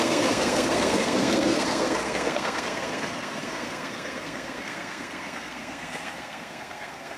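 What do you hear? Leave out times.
Gauge 1 model train running past close by.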